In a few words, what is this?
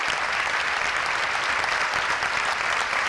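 applause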